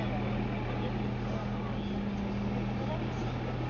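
A vehicle engine idling steadily, a low, even hum with no revving, under outdoor background noise.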